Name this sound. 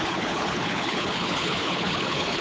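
water splashing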